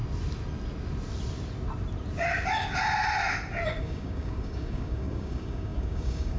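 A rooster crowing once, a call about a second and a half long near the middle, over a steady low rumble.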